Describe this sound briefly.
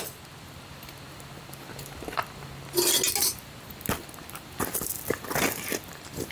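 Irregular sharp clinks and clatters of metal and glass camp cookware and utensils.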